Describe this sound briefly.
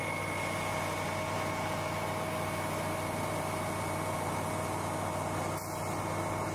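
Heavy truck engines of a concrete pump truck and a ready-mix mixer truck running steadily while concrete is pumped, with a steady high whine over the engine noise.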